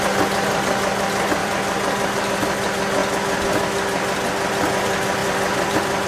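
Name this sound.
diesel engine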